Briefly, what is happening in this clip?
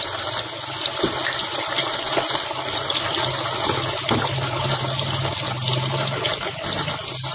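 Marinated fish frying in hot oil.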